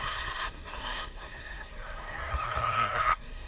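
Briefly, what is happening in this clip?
Flock of domestic hens clucking and calling while they crowd in to be hand-fed.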